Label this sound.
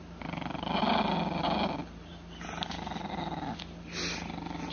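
leopard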